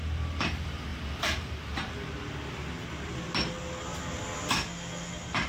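Heavy butcher's cleaver chopping goat mutton on a wooden tree-stump block: about six sharp chops at uneven intervals, one of them lighter.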